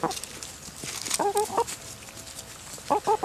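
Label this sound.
chicken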